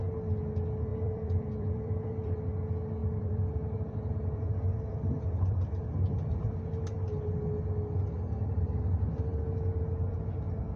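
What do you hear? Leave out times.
John Deere 1910G forwarder running, heard from inside its cab.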